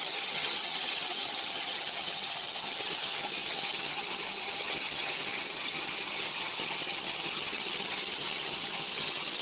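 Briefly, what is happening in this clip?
Sawmill band saw running and ripping a mahogany beam lengthwise, the blade cutting steadily through the wood. It makes a loud, steady whine with a high hiss over it.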